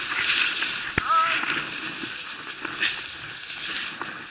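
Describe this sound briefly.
Snowboard sliding and scraping over soft, tracked-up snow.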